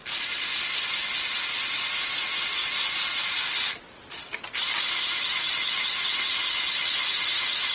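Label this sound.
toy motor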